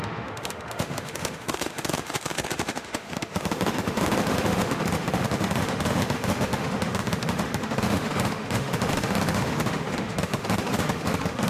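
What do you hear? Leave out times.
Mascletà barrage of salute shells exploding in a very loud, continuous roll of bangs.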